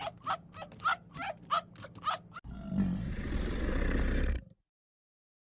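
A fox's short yelping calls in a quick series, about three a second. About two and a half seconds in they give way abruptly to a crocodile's low, rumbling hiss, which lasts about two seconds and then cuts off to silence.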